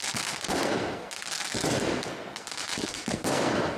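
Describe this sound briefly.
A 25-shot, 0.75-inch consumer fireworks cake firing.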